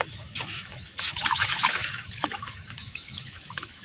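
Light splashing and rustling of floating grass at the water's surface as a snakehead takes a dangled bait, with a few sharp clicks and a burst of splashing about one and a half seconds in.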